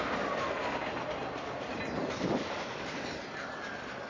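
CSX freight train's boxcars rolling past, a steady rumble with wheels clattering over the rail joints. A thin wheel squeal slides down in pitch twice, early and again near the end, and there is one clunk about halfway through.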